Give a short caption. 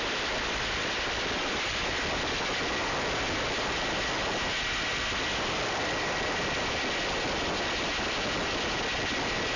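Helicopter rotor and engine noise heard from inside the cabin at the open door: a loud, steady chop with a steady high whine over it.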